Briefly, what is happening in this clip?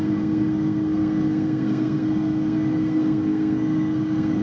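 Boeing 747-400 engines and airflow heard from inside the upper-deck cabin during the climb-out: a loud, steady drone with a thin, steady high whine above it.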